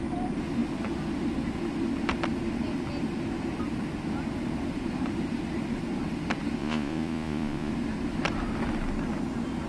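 Steady low rumble inside a jet airliner's cabin as it taxis after landing, with a few short clicks.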